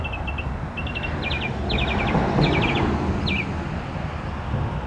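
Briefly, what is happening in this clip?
Northern mockingbird singing.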